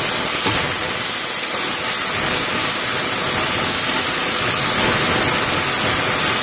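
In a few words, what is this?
frying onions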